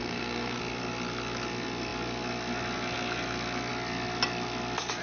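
Breville Barista Express's vibratory pump buzzing steadily as it runs hot water from the hot-water outlet into a glass shot cup to rinse it. A few sharp clicks come near the end.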